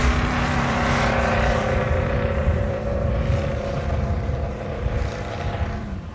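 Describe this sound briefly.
Model biplane's seven-cylinder radial engine running in flight.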